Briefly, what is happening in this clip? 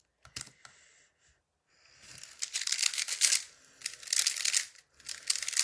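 Plastic Square-1 puzzle being turned very fast in speedsolves: bursts of rapid clicking and rattling as its layers twist and slice.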